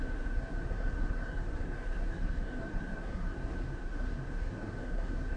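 DC-powered air conditioner running: a steady whir with a constant high-pitched whine over a low rumble.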